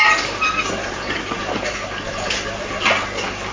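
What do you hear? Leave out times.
Light, scattered clinks and knocks of plates and food being handled during a meal: a handful of short separate clatters.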